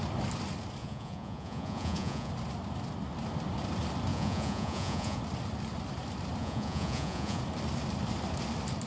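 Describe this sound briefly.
KMB bus running on the road, heard from inside the passenger cabin.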